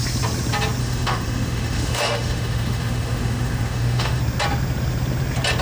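Rumely OilPull tractor engine firing unevenly as it is started: sharp exhaust pops at irregular gaps of about a second, over a steady low engine drone.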